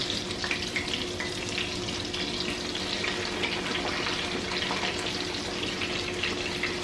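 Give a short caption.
Panko-breaded cod fillets shallow-frying in hot oil in a cast-iron skillet: a steady, dense crackling sizzle with scattered small pops.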